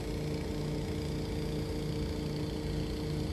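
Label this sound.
engine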